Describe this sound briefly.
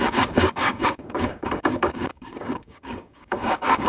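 Flat-bottom spokeshave shaving the edge of a walnut end-grain cutting board in repeated strokes.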